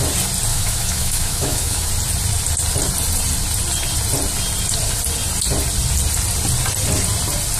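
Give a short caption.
Manchurian balls deep-frying in a kadai of oil: a faint, steady sizzle with scattered small crackles and pops.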